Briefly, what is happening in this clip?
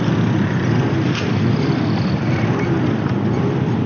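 Street traffic: engines of passing motorcycles and cars over a steady din, their pitch rising and falling as they go by.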